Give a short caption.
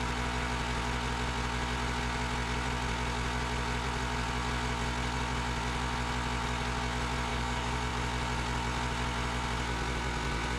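Gas engine of a Country Line 32-ton log splitter running steadily, driving its hydraulic pump while the ram splits a log; its note shifts a few times as the ram works.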